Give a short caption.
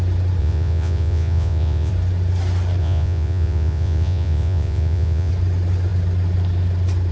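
Steady low mechanical hum, like an idling engine or machinery, at an even level.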